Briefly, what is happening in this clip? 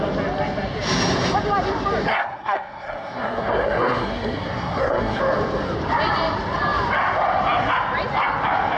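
Dogs barking in many short, sharp barks scattered throughout, over the chatter of a crowd.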